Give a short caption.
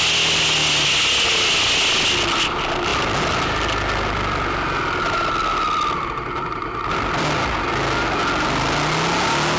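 Suzuki SV650's V-twin engine, heard from a handlebar-mounted camera. The engine note falls away as the bike slows.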